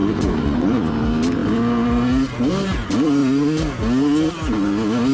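Dirt bike engine revving with the throttle, fairly steady at first, then its pitch swinging up and down several times in the second half as the rider rolls on and off. A few sharp clicks are mixed in.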